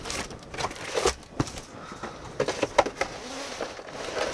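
Cardboard packing being pulled out of a shipping box and a hard plastic camcorder case handled: scattered rustles, scrapes and light knocks.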